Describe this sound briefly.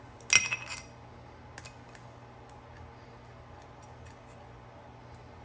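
Small steel bolts and washers clinking against the gearbox and pump housing while the bolts are threaded in by hand.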